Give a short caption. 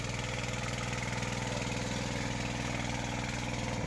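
Single-cylinder diesel engine of a two-wheel walking tractor pulling a loaded firewood trailer up a slope.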